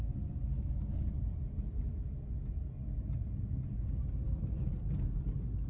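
A car driving along a road: a steady low rumble from the moving car, with a few faint ticks.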